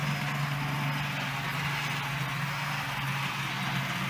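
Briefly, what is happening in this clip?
HO scale Tyco 'General' model steam locomotive, repowered with a coreless motor and flywheel, running smoothly around the track. It gives a steady low hum with an even hiss.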